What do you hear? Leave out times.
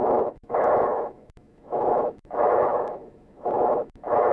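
Bronchial breath sounds through a stethoscope: harsh, blowing breaths, each a shorter inspiration, a brief pause.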